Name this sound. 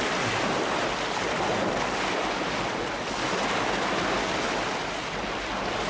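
ocean waves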